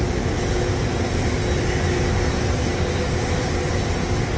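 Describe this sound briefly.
Steady noise of jet airliners at the gates: a constant rush with several held whining tones and no change in level.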